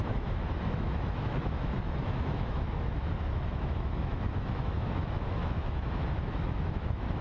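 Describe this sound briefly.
Wind rushing over the camera microphone of a tandem paraglider in flight: a loud, steady rumble and hiss with no other sound standing out.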